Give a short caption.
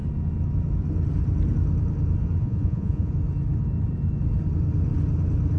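VDL SB200 single-deck bus on the move, heard from the rear saloon: a steady low engine and road rumble, with a few sharp rattles and knocks from the body and fittings.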